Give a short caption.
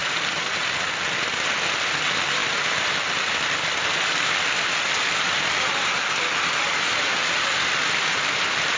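Heavy rain pouring down steadily, an even hiss with no letup.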